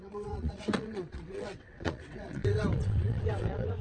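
Voices talk in the background with a couple of sharp knocks, and then, about two-thirds of the way in, a boat engine's steady low hum comes in and keeps running.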